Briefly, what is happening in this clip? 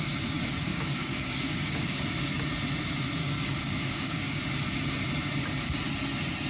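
A steady, even machine-like hum, with a few light knocks of a wooden spatula against a frying pan as noodles are stirred.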